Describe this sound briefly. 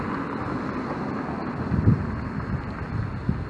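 Wind buffeting the microphone in gusts.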